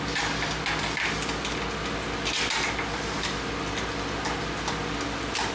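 Scattered light clicks and taps of a motorcycle's plastic handlebar switch housing being handled and pressed onto the handlebar, with a louder pair of clicks about two seconds in. A steady hum runs underneath.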